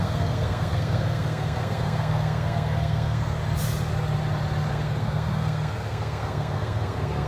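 Pickup truck engine running under load as it drags a weight-transfer pulling sled, a steady low drone. A short hiss comes about three and a half seconds in.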